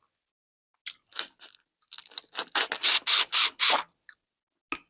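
Boiled crawfish being broken apart by hand and eaten close to the microphone: a few faint clicks, then a quick run of crisp shell crackles about halfway through, and a single sharp click near the end.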